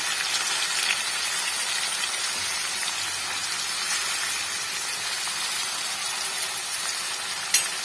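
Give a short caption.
Chopped onions sizzling in hot oil in a metal kadai.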